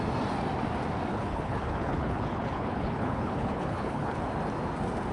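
Fast radio-controlled racing boats running out on the water, heard as a steady rushing drone with no clear engine pitch.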